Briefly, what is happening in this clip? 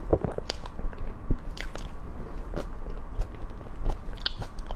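Close-miked chewing of a cream cake with green grapes: wet mouth smacks and many short, sharp clicks, over a faint steady hum.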